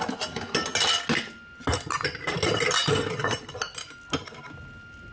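Metal spoon scraping and clinking as roasted kabocha squash is scooped from its skin into a metal measuring cup. The clatter of short knocks and scrapes dies down about four seconds in.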